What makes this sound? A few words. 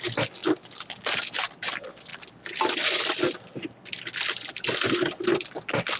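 card packaging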